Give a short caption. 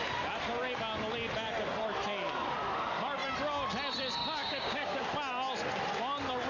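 Gymnasium game noise at a basketball game: a crowd of voices shouting and cheering, with sneakers squeaking on the hardwood court and the ball bouncing.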